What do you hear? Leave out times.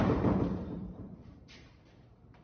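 A large plywood floor panel faced with pallet boards being levered up out of a pickup bed.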